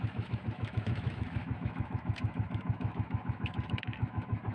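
Small boat engine idling with an even, rapid putter of about eight beats a second, with a few light clicks about halfway through and near the end.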